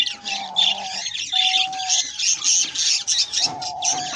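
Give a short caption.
A flock of budgerigars chirping and chattering nonstop, many rapid high chirps overlapping.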